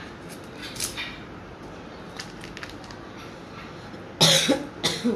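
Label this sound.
cough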